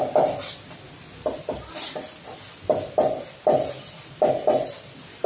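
Marker pen writing on a whiteboard: a faint series of short, irregular strokes as letters are written.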